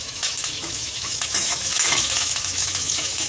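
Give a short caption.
Tadka sizzling and crackling: curry leaves, dried red chillies and whole spices spluttering in hot oil in a stainless steel kadhai, stirred with a steel ladle.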